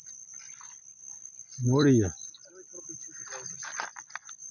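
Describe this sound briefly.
Insects trilling steadily at a high pitch.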